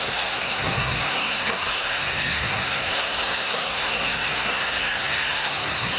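Several 1/8-scale electric off-road RC buggies racing on a dirt track: a steady high whine from their electric motors over a rushing hiss.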